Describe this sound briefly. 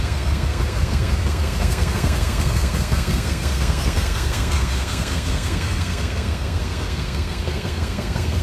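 Coal hopper cars of a freight train rolling past: a steady, low rumble of steel wheels on the rails that does not let up.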